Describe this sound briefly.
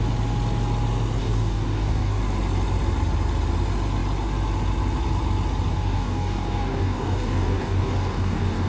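Heavy diesel engine of earthmoving machinery running steadily with a deep, even hum, and a faint high whine that wavers in pitch now and then.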